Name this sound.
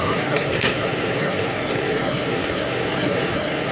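cricket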